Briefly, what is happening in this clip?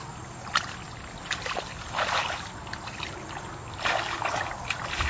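Hands splashing and sloshing in shallow muddy water, with irregular small splashes and drips, over a faint steady high-pitched tone.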